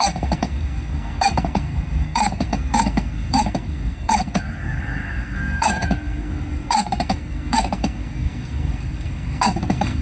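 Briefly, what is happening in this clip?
Coucal giving a long series of short, low calls, each with a sharp click.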